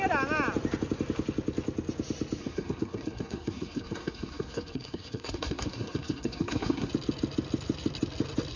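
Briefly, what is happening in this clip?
Single-cylinder diesel engine of a công nông farm cart chugging with a steady, even beat under load as it tows a loaded dump truck on a cable.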